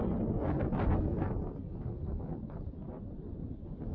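Wind on the microphone over the hum of street traffic, strongest in the first second and a half and then easing.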